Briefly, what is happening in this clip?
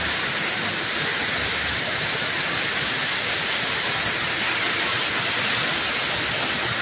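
Torrential rain pouring down in a steady, unbroken hiss.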